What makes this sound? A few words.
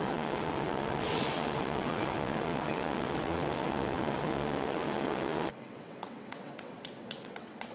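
machinery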